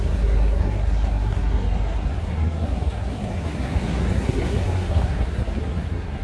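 Scania R500 truck's diesel engine idling steadily.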